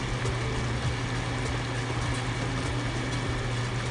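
Pot of chicken and cabbage broth simmering on the stove: a soft, steady bubbling over a constant low hum.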